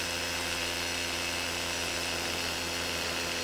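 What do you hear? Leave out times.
Ingco 20V brushless cordless rotary hammer drill hammer-drilling a 14 mm bit into a concrete block.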